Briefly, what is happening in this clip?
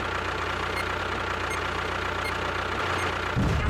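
A steady engine idling.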